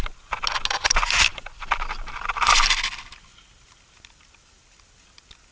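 Handling noise on a drone-mounted action camera: a close run of knocks, clicks and scrapes from fingers and the drone frame, stopping about three seconds in once the drone rests in the grass.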